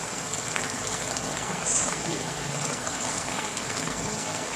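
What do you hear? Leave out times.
Coconut-milk fish stew simmering in a frying pan, a steady bubbling hiss, with a few light clicks of a spatula against the pan as the sauce is spooned over.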